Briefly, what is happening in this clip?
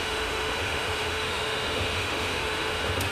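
Steady background noise with no speech: an even hiss with a faint steady hum and a thin high tone, and a few faint ticks.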